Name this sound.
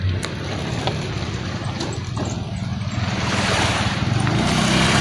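engine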